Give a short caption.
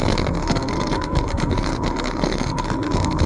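Bicycle rolling along a trail: wind on the microphone and steady tyre and frame noise, with many small rattling clicks throughout and two heavier thumps late on.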